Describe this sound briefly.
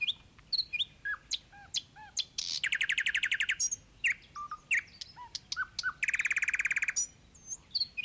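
Small songbirds calling in a run of separate clips. First come dense chirps with two long buzzing trills.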